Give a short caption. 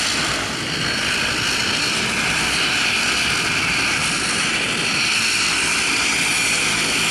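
Bombardier CL-415 water bomber's two Pratt & Whitney Canada PW123AF turboprop engines running steadily as the aircraft taxis. The sound is a high turbine whine over the propeller drone.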